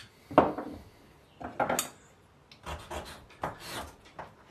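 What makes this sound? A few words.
duck call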